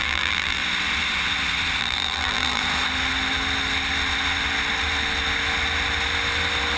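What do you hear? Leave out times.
Wind rushing steadily over the onboard camera microphone of a sportbike at track speed. Under it the bike's engine is faintly heard.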